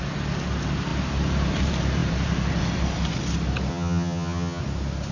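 Low engine rumble of a passing motor vehicle, swelling and then fading away, with a few faint clicks.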